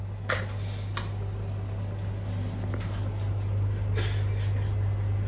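Steady low hum of room tone, with three faint clicks, near the start and about four seconds in.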